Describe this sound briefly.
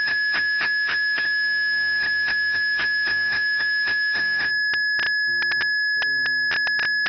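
A loud, steady high-pitched tone runs throughout, over a soft noisy wash.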